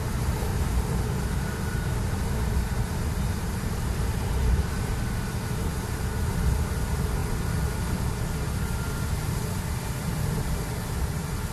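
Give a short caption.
Steady low rumble of a heavy truck heard from inside its cab as it rolls downhill on a wet road: engine and road noise.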